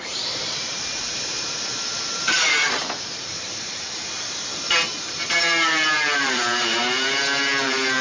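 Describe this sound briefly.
Angle grinder running and cutting into carbon fibre. Its motor starts with a steady whine and gives short louder bites.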